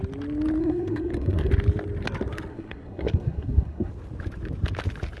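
Scooter rolling over pavement: wheels rattling and clicking over a low rumble, with a tone that rises slowly over the first two seconds.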